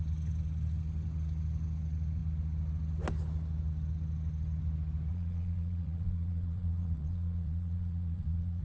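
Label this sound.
golf club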